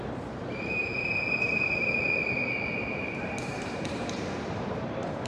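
A referee's whistle gives one long, steady blast of about three and a half seconds over the echoing hum of an indoor pool hall. This is the long whistle that calls backstroke swimmers into the water for the start. A few sharp knocks follow near the end.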